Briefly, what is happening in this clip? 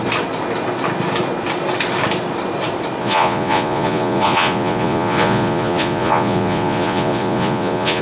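Indoor room tone: a steady low hum with about half a dozen irregular sharp clicks and taps.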